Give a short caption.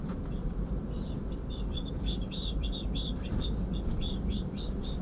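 Steady low engine and road rumble heard from inside the cabin of a moving bus.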